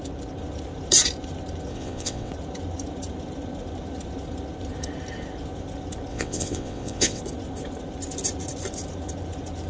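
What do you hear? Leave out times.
Scattered soft clicks and ticks of a five-week-old red squirrel kit feeding from a syringe nipple, over a steady low hum.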